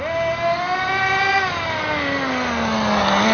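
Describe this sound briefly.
Small two-stroke nitro glow engine of an HPI radio-controlled car running.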